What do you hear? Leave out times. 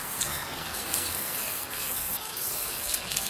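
Aerosol spray-paint cans hissing in repeated short bursts as paint is sprayed onto a wall.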